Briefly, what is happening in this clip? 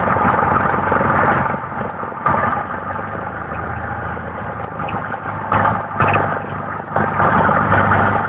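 Car engine running while the car is driven across rough grass, heard from inside the cabin, with many irregular knocks and rattles as the car goes over bumps.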